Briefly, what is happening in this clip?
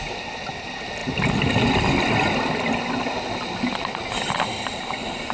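Underwater sound of a scuba dive.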